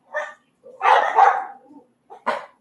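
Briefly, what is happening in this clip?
Several household dogs barking in short, irregular bursts, some barks coming in quick pairs.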